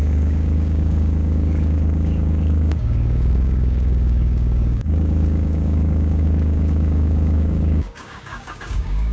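Alfa Romeo 156 engine starting from cold at the exhaust, flaring briefly as it catches and then settling into a steady fast idle, with the note changing for about two seconds midway. Near the end the sound breaks off and another Alfa Romeo's engine starts.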